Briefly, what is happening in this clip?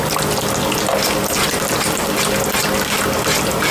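A whisk stirring broth in a cast iron Dutch oven as a flour-and-water slurry is poured in to thicken it: soft liquid swishing with many light ticks of the whisk against the pot, over a steady low hum.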